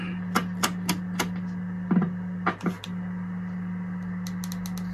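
Rotary channel selector switch of a vintage JCPenney Pinto 23-channel CB base station clicking through its detents as the knob is turned: several separate clicks, then a quick run of clicks near the end. A steady low hum sits underneath.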